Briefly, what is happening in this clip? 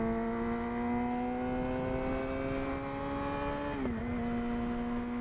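Yamaha R6 sport bike's inline-four engine running hard on the highway, its pitch climbing slowly under steady throttle and dropping suddenly at each upshift.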